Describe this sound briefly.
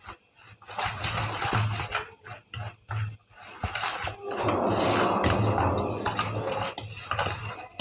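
Bare hand mixing an egg into creamed butter and sugar in a stainless steel bowl: fingers rub and scrape the batter against the metal in quick, irregular strokes.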